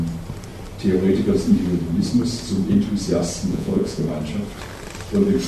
Mohrenstr., gsg, Simmel - Mohrenstr., gsg, Simmel, 7